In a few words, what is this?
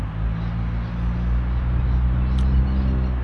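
vehicle engine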